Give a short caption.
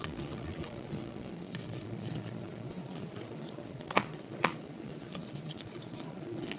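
Silicone spatula stirring a thin, watery mixture in a plastic bowl: soft wet squishing and scraping.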